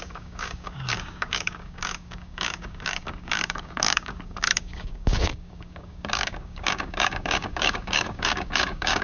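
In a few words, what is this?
ratchet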